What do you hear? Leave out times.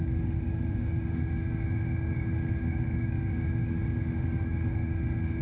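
Jet airliner cabin noise during the climb after takeoff: a steady, loud rumble of engines and airflow.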